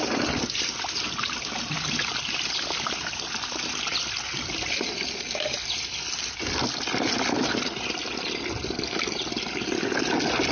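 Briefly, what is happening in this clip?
Tap water pouring steadily into a plastic tub of muddy water, splashing as plastic toy cars are rinsed by hand under the stream, with occasional brief knocks and splashes.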